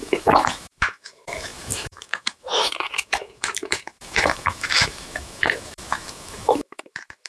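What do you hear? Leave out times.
Close-miked eating sounds: chewing and mouth noises from spoonfuls of a soft dessert, with sharp clicks of a metal spoon against a small plastic cup.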